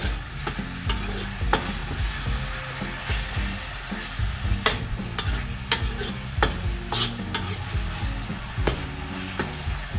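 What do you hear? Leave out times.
Ground pork, onion and garlic sizzling in a thin stainless-steel wok while a metal ladle stirs and scrapes through them, with repeated sharp clinks of the ladle against the wok at irregular intervals.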